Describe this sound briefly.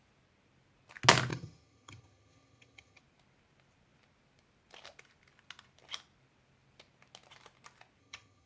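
Plastic 2x2x1 puzzle cube being turned by hand: scattered quick clicks and clacks of its layers snapping round.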